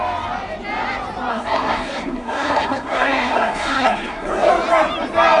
Court-St.-Étienne, Belgique - Scouting
Scouts will begin a citizen action : they will clean the village from the garbages in the woods. Before activity, they scream the rallying songs.
Court-St.-Étienne, Belgium, April 2016